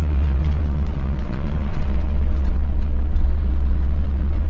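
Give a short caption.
MAN TGX truck's diesel engine and road noise heard from inside the cab while driving: a steady low drone.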